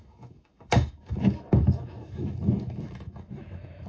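Hollow plastic knocks and clunks of an empty plastic water filter pitcher and its lid being handled and tilted over. There is a sharp knock about a second in and another just before two seconds, with softer thumps and rubbing in between.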